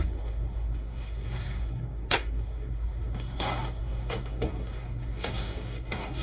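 Handling sounds of a Diana 48 side-lever spring air rifle as it is readied and shouldered: a few small clicks and knocks and some rustling, with one sharp click about two seconds in. A steady low hum runs underneath.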